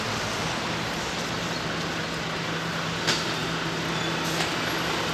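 Street traffic: a steady engine hum over constant road noise, with one short click about halfway through.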